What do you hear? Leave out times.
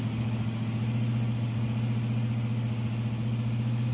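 TVR Chimaera's 4.0-litre Rover V8 running just after starting, idling steadily.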